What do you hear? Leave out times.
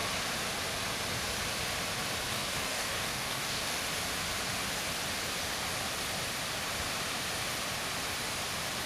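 A steady, even rushing noise with no distinct events or tones, easing slightly over time.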